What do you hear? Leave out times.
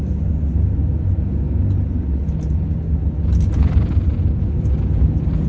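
Heavy truck cab interior while driving: a steady low engine and road rumble from the Volvo lorry.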